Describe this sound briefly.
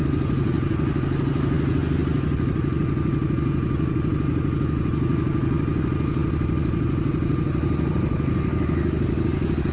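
Honda Shadow 750 ACE's V-twin idling steadily while the bike stands at a stop.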